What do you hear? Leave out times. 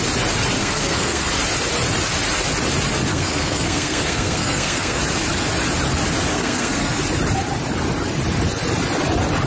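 Heavy rain and strong gusting wind of a microburst thunderstorm, a steady loud rush, with the gusts buffeting the phone's microphone.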